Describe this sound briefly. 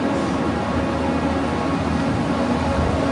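Fog cannon truck running.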